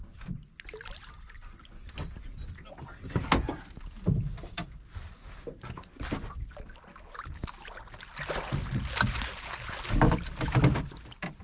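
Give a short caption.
Water splashing and sloshing beside a small open fishing boat as a hooked fish is brought into a landing net, with irregular knocks and clicks of gear against the hull.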